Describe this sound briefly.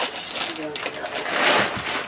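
Semi-sweet chocolate chips poured from a bag into a glass pie dish.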